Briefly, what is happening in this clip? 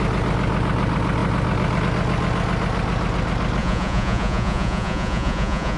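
Old UTB Universal tractor's diesel engine cranked on the starter motor in a cold start.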